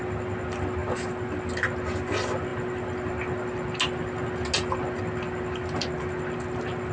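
Mouth sounds of a man eating barbecue and rice with his hands, close to the microphone: soft chewing and lip smacks, with a few sharp clicks about 2, 4 and 4.5 seconds in, over a steady low hum.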